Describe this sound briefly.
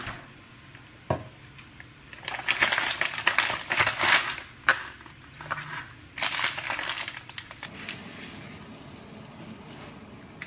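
Plastic spaghetti packet crinkling in several bursts as it is handled and opened, with dry spaghetti rattling against a steel stockpot as it goes into the water.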